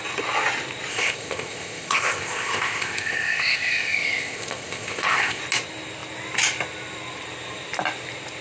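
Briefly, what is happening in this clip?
Steel ladle stirring thick semolina halwa in a metal kadhai.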